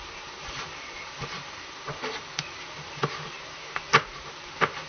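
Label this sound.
knife chopping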